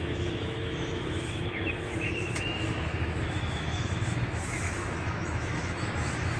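Outdoor background: a steady low rumble with a few faint bird chirps.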